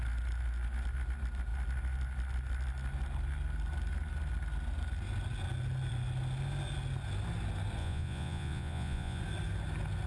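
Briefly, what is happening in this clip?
Snowmobile engine running under way through deep snow.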